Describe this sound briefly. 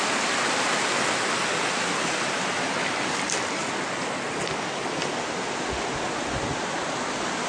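Steady rushing of a rocky mountain creek.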